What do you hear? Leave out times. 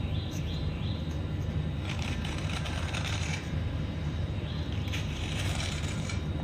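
Soft, scratchy scraping of a clear plastic scraper drawn along a soaked white clay stick, shaving off wet crumbly layers in short runs of strokes, over a steady low hum.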